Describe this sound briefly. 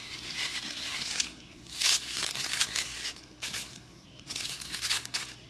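Dry leaves and bark crinkling in irregular bursts as hands crumple them and stuff them into the cuts of a Swedish torch log.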